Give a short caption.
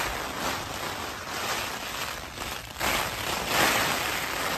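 Rain pattering on the fabric of a Tarptent Scarp 1 backpacking tent, heard from inside. It is a dense, steady hiss that swells and eases as gusts push the tent walls.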